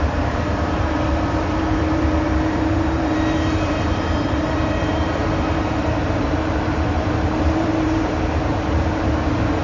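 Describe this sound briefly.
Homag Venture 115M five-axis CNC machining centre running a wood-milling job: a loud, steady machine drone with a constant hum and a fainter, higher whine that comes and goes several times as the head works.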